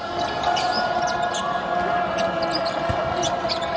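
Basketball dribbled on a hardwood arena court, with short sharp sounds of play over a steady tone in the arena noise.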